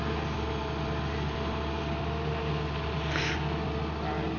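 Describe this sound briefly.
Volvo EW130 wheeled excavator's diesel engine running steadily as it digs soil and swings a loaded bucket to a trolley.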